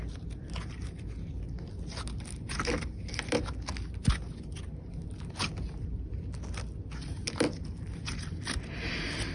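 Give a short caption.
Glossy slime being squished and pressed by hand: irregular small clicks, pops and crackles.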